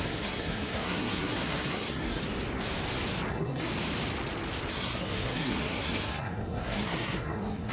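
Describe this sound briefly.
Snowmobile running steadily at trail speed, its engine drone mixed with heavy wind rumble on the camera microphone, with the engine pitch wavering slightly as the throttle changes.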